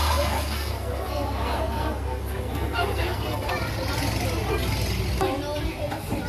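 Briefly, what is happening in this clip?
Children's voices chattering in a classroom, several talking at once.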